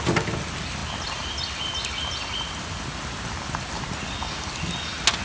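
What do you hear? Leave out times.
Wood fire crackling in a perforated metal hobo stove, with a few sharp pops.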